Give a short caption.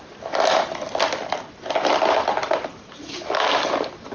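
Crinkling and rustling in about four short bursts as the pull-tab inner seal is peeled off a plastic supplement bottle and the bottle is handled.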